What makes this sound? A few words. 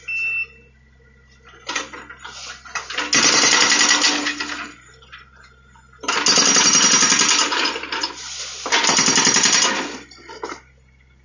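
hydraulic breaker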